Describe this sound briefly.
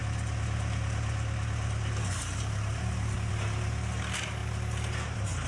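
Case backhoe loader's diesel engine running steadily while the backhoe bucket tears into a wooden garage roof. Timber cracks and splinters several times over the engine.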